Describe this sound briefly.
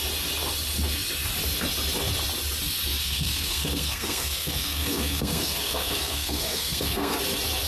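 Steady bright hiss with a low hum underneath and a few faint clicks scattered through it.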